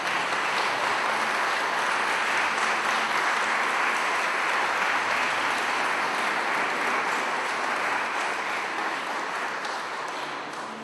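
Wedding guests in a church applauding the newly married couple's kiss. The applause breaks out suddenly, holds steady, and tapers off near the end.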